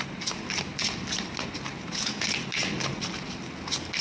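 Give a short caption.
A deck of divination cards being shuffled and handled to draw a card: light, irregular card clicks and rustles.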